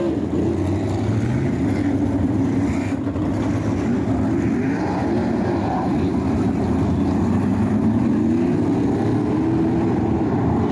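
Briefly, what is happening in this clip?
A field of 700-horsepower winged sprint cars' V8 engines running hard on the dirt oval as a loud, continuous drone, with individual engines rising and falling in pitch as cars go by.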